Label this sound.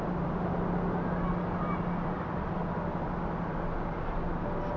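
town ambience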